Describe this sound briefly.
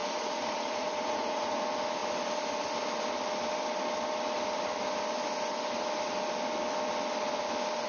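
Air-fed paint spray gun hissing steadily as it sprays paint onto a car body, with a steady tone running under the hiss.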